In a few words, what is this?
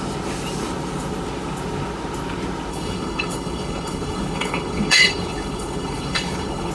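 fork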